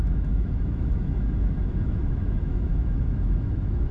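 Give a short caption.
Passenger jet cabin noise on the approach: a loud, steady low rumble of engines and airflow, with faint steady whining tones above it.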